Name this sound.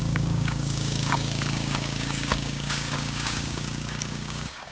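engine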